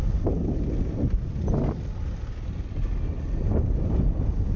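Wind buffeting the microphone while riding, a heavy steady rumble with vehicle noise underneath.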